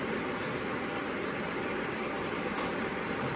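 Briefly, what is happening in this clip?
Automatic napkin tissue folding and glue-lamination production line running at speed: a steady, dense mechanical clatter, with a sharp click now and then.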